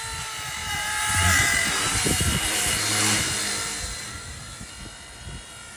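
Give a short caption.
Electric motor and rotor of an E129 micro RC helicopter whining steadily while it hovers low, the whine drifting up and down in pitch with the throttle.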